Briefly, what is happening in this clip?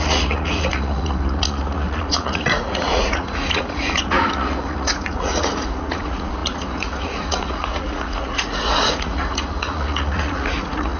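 Two people biting and chewing roast duck and rice eaten by hand off steel plates: scattered wet clicks and smacks over a steady low hum.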